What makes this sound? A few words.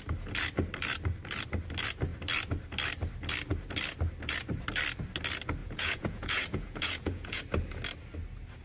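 ratchet wrench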